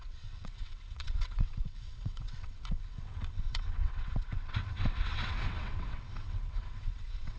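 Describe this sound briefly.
Mountain bike descending rough dirt singletrack at speed: heavy wind buffeting on the microphone, with a dense stream of rattles and knocks as the bike bounces over ruts.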